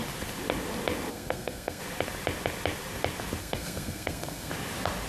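Stylus tip tapping on a tablet's glass screen while handwriting: a string of small, sharp clicks, irregular, about three or four a second.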